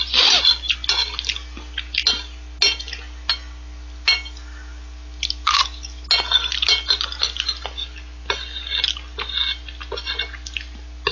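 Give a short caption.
Metal spoon clinking and scraping against a ceramic plate while scooping up the last of the curry and rice, with close-miked chewing between strokes.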